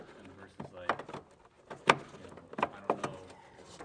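Scattered light clicks and knocks, about eight of them, from gloved hands handling wiring, plastic connector and bracket parts at the car's radiator mount. The sharpest knock comes about two seconds in.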